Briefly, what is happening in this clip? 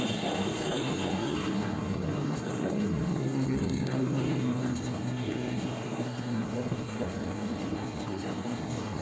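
Busy pedestrian-street ambience: passers-by talking and traffic running in the background.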